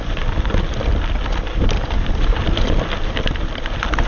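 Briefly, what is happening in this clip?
Mountain bike rolling over a loose gravel dirt track: a constant crunching rattle from the tyres, with many small knocks, and wind rumbling on the microphone.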